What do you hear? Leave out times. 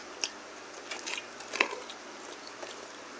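A few faint, scattered clicks and soft rustles as a small plastic-wrapped snack is handled and eaten.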